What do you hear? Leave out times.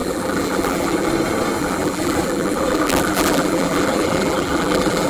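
Handheld gas torch burning on a gentle flame, a steady hiss, warming a motorcycle rear wheel hub around its bearing to free it.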